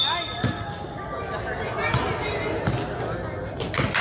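A basketball being dribbled on a gym floor, a low thump every half second to a second, with a sharper hit at the end. Shoes squeak on the court near the start.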